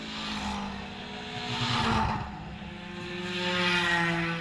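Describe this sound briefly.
Dirt-track stock cars racing past one after another, their engines swelling as each car nears and dropping in pitch as it goes by. Three passes.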